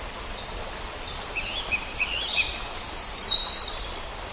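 Outdoor ambience: small birds chirping and singing over a steady background hiss, the chirps growing busier from about a second in.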